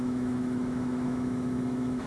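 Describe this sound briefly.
Kawasaki ZX-6R 636 inline-four sportbike engine running at a steady cruising pitch on the road, under road and wind noise.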